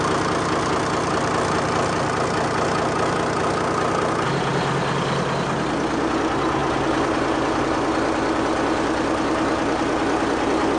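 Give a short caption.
Inboard multi-cylinder marine diesel engine with an in-line injection pump running steadily at idle, heard close up in the engine room.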